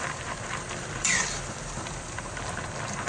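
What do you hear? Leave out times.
Rice vermicelli bubbling in boiling water in a wok, stirred with a metal spatula, with a steady hiss of bubbling water.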